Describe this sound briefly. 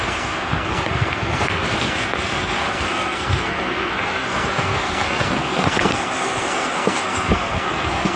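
Steady background hiss and hum, with soft rustling and a few sharp taps and clicks, about half a dozen in all, as a fabric item and a plush toy are handled close to a phone microphone.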